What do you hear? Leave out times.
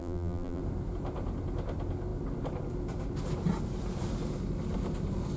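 Steady low rumble of a ferry under way, heard inside a passenger cabin.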